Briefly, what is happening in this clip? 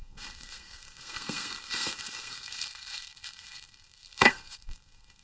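Rummaging through boxed spare parts on a shop shelf: cardboard and packaging crinkling and rustling.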